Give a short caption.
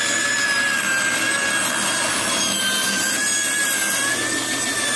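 Bandsaw cutting curved plywood, a steady whine over the rasp of the blade through the wood.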